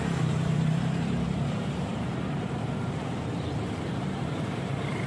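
Steady road traffic noise, with a vehicle engine running close by as a low hum.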